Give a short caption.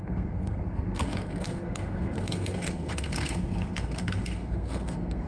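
Light kitchen clicks and taps in quick, uneven clusters.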